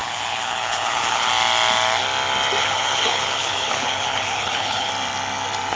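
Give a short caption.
Small 12 V diaphragm water pump running with a steady electric whine, water splashing from its outlet hose into a metal basin.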